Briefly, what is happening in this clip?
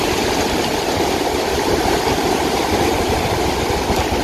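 Ocean surf breaking and foam washing up the shore as a continuous rush, with wind rumbling on the microphone.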